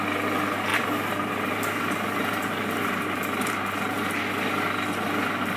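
Enerpat CWS40G wire stripping machine's 750 W single-phase motor and gear reducer running steadily with a hum, one short click about half a second in.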